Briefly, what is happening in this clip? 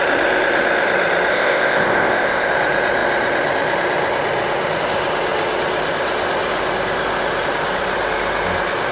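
Remote-controlled model Cat single-drum soil compactor running and driving.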